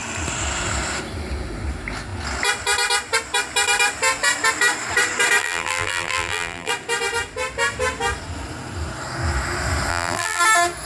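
Passing buses sounding multi-tone horns: a fast string of short toots, about three a second, stepping between pitches for several seconds, then one longer horn blast near the end. A low bus engine and road rumble sits under the horns and swells as a bus goes by.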